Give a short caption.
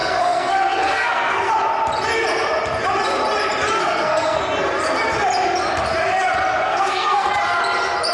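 Basketball dribbled and bouncing on a hardwood gym floor, over constant shouting and chatter from players and spectators, echoing in a large gym.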